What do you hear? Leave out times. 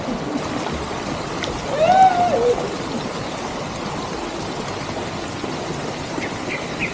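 Steady rush of running water.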